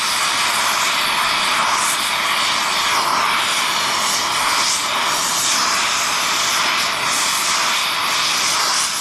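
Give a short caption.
Oxy-fuel torch flame hissing steadily while a brazing rod is run along a crack in a cast iron pump housing.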